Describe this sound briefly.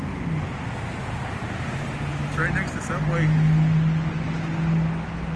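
Road traffic.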